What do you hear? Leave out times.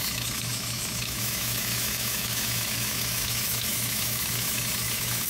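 220-grit sandpaper on a spinning rubber contour sanding mandrel in a Foredom flex-shaft handpiece, sanding a wooden knife handle with a steady hiss over a low motor hum. The hiss turns harsher now and then as the wood is pressed to the paper.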